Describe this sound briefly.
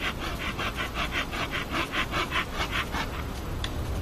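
A blade working a dry wooden stick.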